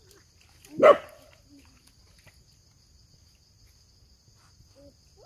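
A dog barks once, a single short bark about half a second in.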